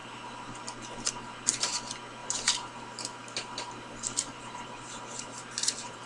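Folded sticky-note paper being handled: scattered small crinkles and taps of stiff paper, clustered about one and a half to two and a half seconds in, with a brief papery rustle near the end.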